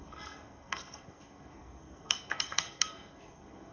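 Scattered light clicks and taps of hands folding a filled spring roll wrapper, with a quick run of several about two and a half seconds in.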